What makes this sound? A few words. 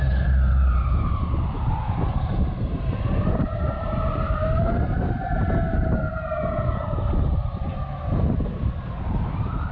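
siren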